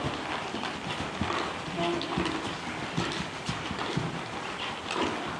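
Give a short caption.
A horse walking on arena sand, its hoofbeats falling in an uneven rhythm, with faint creaks and jingles of tack.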